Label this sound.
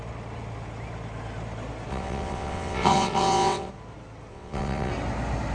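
vehicle horn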